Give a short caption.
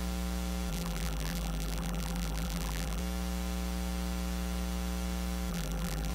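Steady electrical mains hum: a low buzz with a stack of overtones over a faint hiss, unchanging throughout.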